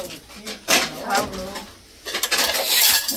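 Dishes and cutlery clinking as chicken soup is served out into bowls, the clinks gathering in the second half.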